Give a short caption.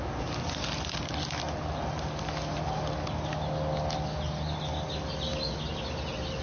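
Thin plastic wrapping crinkling in a few short rustles as a graphite crucible is lifted out of it, over a steady low background hum.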